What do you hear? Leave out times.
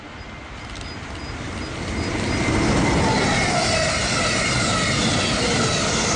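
A train approaching and passing.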